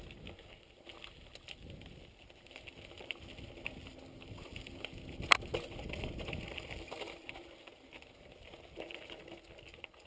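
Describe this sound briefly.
Giant Boulder 0 29er mountain bike riding down a dirt trail: tyres rolling over dirt and leaf litter and the bike rattling over bumps, with wind rumbling on the microphone.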